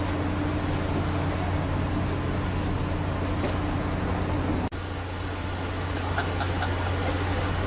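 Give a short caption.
Ferry's diesel engine running with a steady low hum over water and wind noise.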